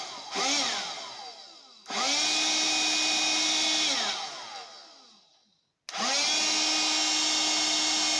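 AC-401 12 V electric air pump for an inflatable boat, wired straight to a car battery, switched on and off by touching its wire to the terminal. Its motor gives two short spurts, then runs steadily for about two seconds and spins down with a falling whine. It starts again with a rising whine and keeps running. The pump is working.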